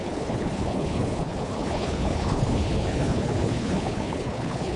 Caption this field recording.
High tide ... rising sun ... Amble ... open lavalier mics on T bar clipped to mini tripod ... sat in the shingle ... watching the sun come up ... and a high tide roost of sanderlings ...